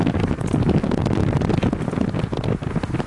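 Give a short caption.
Car travelling at highway speed, heard from inside: wind buffeting the camcorder microphone over a steady rumble of road noise.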